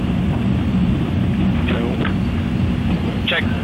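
Steady low rumble of an Atlas IIAS rocket's engines in powered flight, heard from a distance, under short bits of launch-control radio talk.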